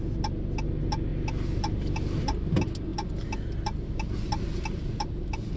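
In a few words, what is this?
turn signal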